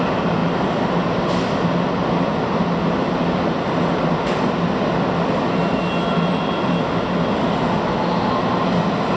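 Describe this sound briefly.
Tokyu 8500 series electric train standing at an underground platform with its onboard equipment running: a steady hum over a low drone, with a couple of faint clicks.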